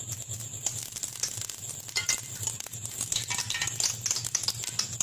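Cooking oil being poured into a steel pressure cooker pot, with a steady crackling sizzle of many small clicks as the oil spreads over the hot metal.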